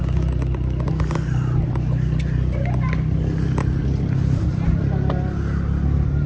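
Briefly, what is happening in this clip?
A steady low rumble with faint voices and a few light clicks over it.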